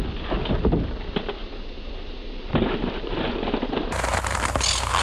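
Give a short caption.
Inline skate wheels rolling and clattering over concrete pavement, with irregular knocks from jumps and landings, over a steady low rumble of camcorder wind noise.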